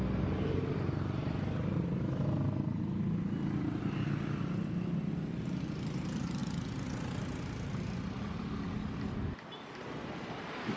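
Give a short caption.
Jet airliner engine noise in several edited segments.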